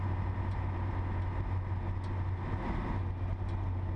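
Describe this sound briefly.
Scania Tgb 30 4x4 truck's six-cylinder Scania D11 diesel engine running steadily under way, heard from inside the cab as a constant low drone.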